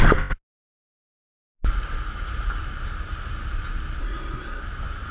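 A few sharp knocks as the crab pot is handled on the deck, then about a second of dead silence. After that, a steady drone of the fishing boat's engine with water washing past the hull as the shrimp trawl comes up alongside.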